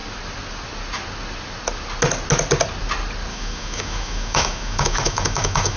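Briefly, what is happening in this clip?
Clicking on a laptop's keys and buttons: scattered sharp single clicks.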